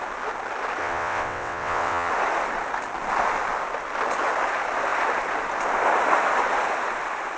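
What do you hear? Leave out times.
Rushing sea wash and wind aboard a small sailboat under way in choppy water.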